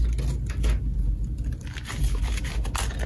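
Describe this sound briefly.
Paper banknotes, a paper envelope and plastic binder pouches being handled: irregular rustling and crinkling as cash is slid into an envelope and a pouch.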